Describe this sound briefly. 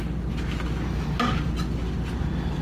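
Dishes and utensils being handled while washed by hand at a sink: scattered light clinks and three sharp knocks.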